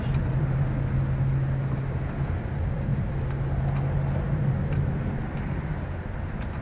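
Steady low motor hum over a low rumble, with a few faint light clicks.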